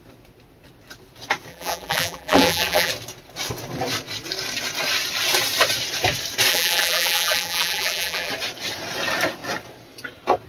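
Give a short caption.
Laser-cut wooden part sheets of a ship-model kit being handled.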